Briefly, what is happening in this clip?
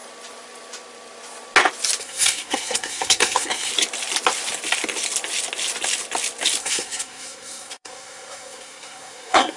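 Metal spoon clinking and scraping against a stainless steel mixing bowl as ground pork is stirred with seasonings.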